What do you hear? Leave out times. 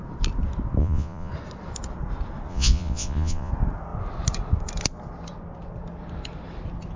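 Climbing gear being handled at an anchor: a run of sharp metallic clicks and clinks of carabiners and quickdraws being unclipped, with bouts of low rumbling from handling close to the microphone.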